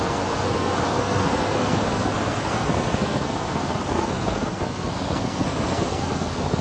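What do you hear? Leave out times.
Wind rushing over the microphone while riding a BMW R 1200 GS Adventure motorcycle at road speed. Underneath, the flat-twin boxer engine runs, and its note rises now and then with the throttle.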